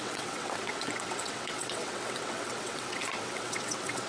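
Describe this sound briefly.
Close-miked mouth chewing a Hershey's Caramel Kiss: quiet, irregular mouth clicks and smacks, a few louder ones scattered through, over a faint steady hum.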